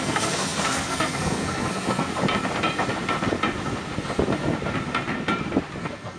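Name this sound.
steam train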